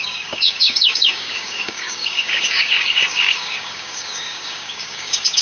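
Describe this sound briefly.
Small songbirds chirping and singing: rapid trills and short whistled notes.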